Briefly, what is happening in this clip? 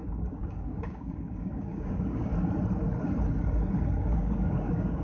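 Jet airliner's engines and runway rumble heard from inside the passenger cabin.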